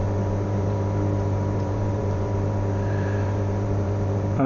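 Steady electrical hum from a bench power supply loaded by a 12-volt car amplifier running a 1 kHz test sine at full output. A voice starts near the end.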